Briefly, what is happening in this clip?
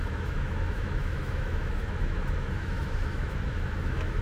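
Light clicks and knocks of hard plastic as the aspirator's emptied plastic housing and its parts are handled.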